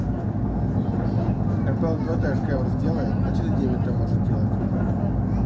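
Steady low rumble of an ER9-series electric multiple unit running along the line, heard from inside the passenger car.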